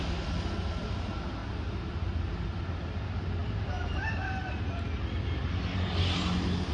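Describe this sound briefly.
Steady low rumble of an approaching diesel-electric locomotive and road traffic, slowly growing louder.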